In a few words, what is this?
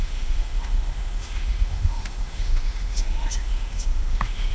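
birds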